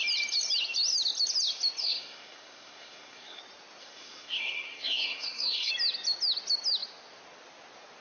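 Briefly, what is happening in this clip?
Small songbirds calling in bursts of rapid, high, falling chirps.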